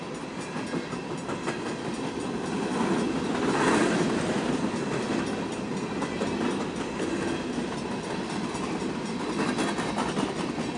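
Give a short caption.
Union Pacific coal train's cars rolling past close by: a steady rumble and clatter of steel wheels on the rails.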